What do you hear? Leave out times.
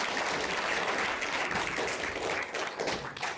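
Congregation applauding: loud, steady clapping of many hands.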